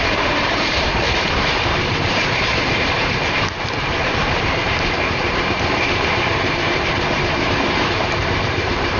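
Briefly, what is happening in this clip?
Jharkhand Swarna Jayanti Express coaches running at speed, heard from an open coach door: wheels clattering over the rail joints under a steady rush of air.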